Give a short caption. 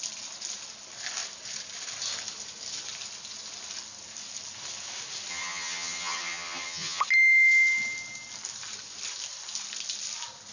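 Garden hose spraying water in a fan over dry soil and plants, a steady hiss.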